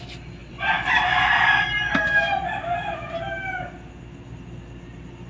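A rooster crowing once, a call of about three seconds that trails off at the end, with a sharp click partway through.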